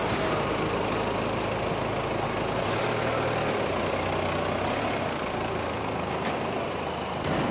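Minibus engine running, a steady low hum under a wash of noise. A sudden louder noise comes near the end.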